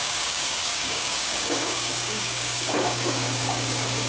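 Chicken browning in olive oil in a skillet on a gas burner, sizzling steadily. A steady low hum comes in about a second in.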